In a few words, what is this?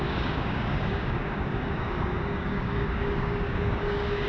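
jet engine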